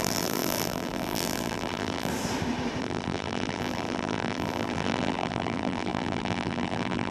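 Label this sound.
train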